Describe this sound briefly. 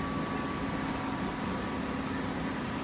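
Horizontal hydraulic baler running: a steady mechanical hum with faint held tones and no distinct strokes.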